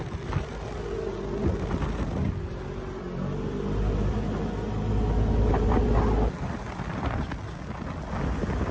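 Motor vehicle engine running with wind on the microphone. The low rumble swells for a couple of seconds, then the sound changes abruptly about two-thirds of the way through.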